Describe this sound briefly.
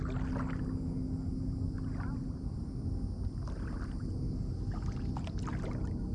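Legs wading slowly through shallow water.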